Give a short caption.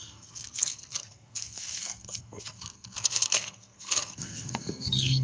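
Dry sticks and paper being handled and packed into a brick rocket stove: irregular rustling and scraping, with sharp clicks and knocks as the twigs are stacked against the bricks.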